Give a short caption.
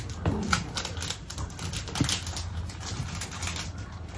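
Knife chopping carrot finely on a cutting board.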